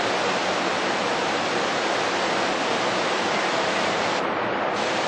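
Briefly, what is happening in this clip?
Waterfall in flood after heavy rain: a loud, steady rush of whitewater pouring over the falls.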